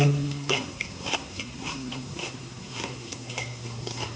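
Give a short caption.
Close chewing of cooked broccoli: many small, quiet crunches and mouth clicks.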